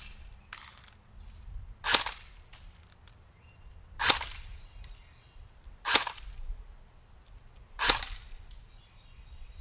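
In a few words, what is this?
airsoft gun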